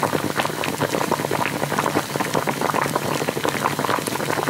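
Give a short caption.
Cubed pork sizzling in a frying pan, its juices bubbling with a steady fine crackle.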